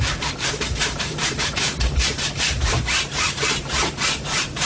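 A wide bristle brush scrubbing rapidly back and forth across a stretched canvas, about six strokes a second, blending oil paint in criss-cross X strokes.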